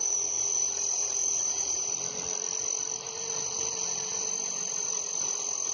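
Corded electric drill running steadily at full speed, with a high whine, its bit pressed against a metal corner bracket clamped in a vise. The bit is not cutting well: the user judges it worn out and needing replacement.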